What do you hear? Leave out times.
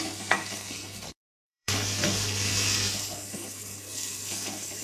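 Small onions and green chillies sizzling in hot oil in a kadai, stirred and flipped with a metal slotted spoon that clicks and scrapes against the pan.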